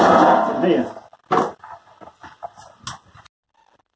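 The tail of a spoken phrase, then a few short, light knocks and clicks spaced out over about two seconds, followed by quiet.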